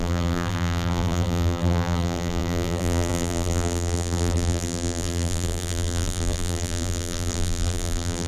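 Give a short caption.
BMW R1200GS's air/oil-cooled boxer twin running under way on a rough dirt track.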